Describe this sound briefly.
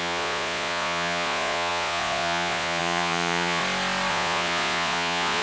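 A 417-cubic-inch Gen III Hemi V8 with dual spark plugs per cylinder, running under load on an engine dyno, getting gradually louder.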